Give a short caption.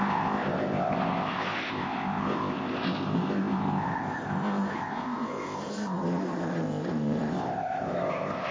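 Nissan S13-chassis drift cars sliding through corners: engines revving, the note rising and falling repeatedly with the throttle, while the tyres squeal and skid.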